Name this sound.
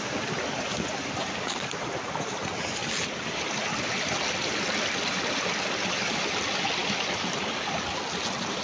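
stream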